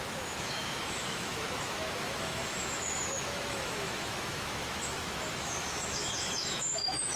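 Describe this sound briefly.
Waterfall cascade rushing with a steady hiss of falling water. Small birds chirp over it.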